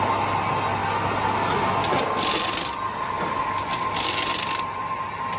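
Shrink sleeve labeling machine for 5-gallon water bottle caps running, with a steady mechanical hum and whine. Short hisses with sharp clicks come about every two seconds.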